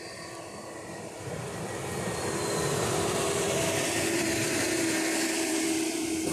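Yellow maintenance-of-way track machine running along the rails and passing close by: engine noise and steel wheels on rail, with a steady hum underneath, growing louder to a peak about four to five seconds in and then easing off as it goes past.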